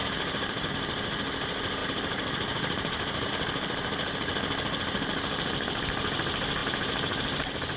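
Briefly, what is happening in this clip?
Steady whine and hum of a camera drone's motors and propellers in hovering flight, the pitch holding level throughout.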